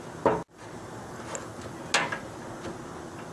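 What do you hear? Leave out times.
Scattered clicks and light knocks of a plastic diesel fuel pump and level-sender assembly being handled and turned over in the hands, over a steady background hum.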